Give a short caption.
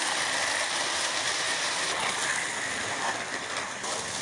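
Carrera GO!!! slot cars racing on a plastic four-lane track: small electric motors whining together with the rattle of the cars running in the slots.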